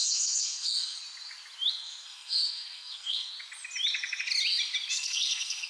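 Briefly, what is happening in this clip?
A chorus of many small birds chirping and singing at once, with short calls and quick repeated trills overlapping.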